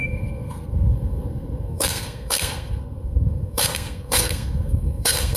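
Sig Sauer Air P320 X-Carry CO2 blowback 4.5 mm BB pistol firing six sharp shots in three quick pairs, over wind rumbling on the microphone. A short high beep sounds at the very start.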